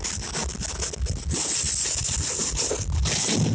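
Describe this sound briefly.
Loud wind rushing and crackling on the microphone at the open window of a moving express passenger train, over the train's running rumble.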